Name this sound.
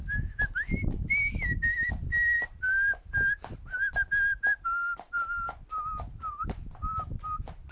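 whistling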